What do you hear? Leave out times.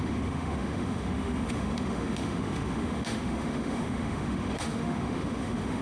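Steady hum of a restaurant dining room, with a few sharp clinks of a fork against a plate scattered through it.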